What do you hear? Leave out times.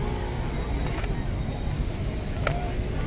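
Busy city street background: a steady low traffic rumble with voices in the background and a few light knocks.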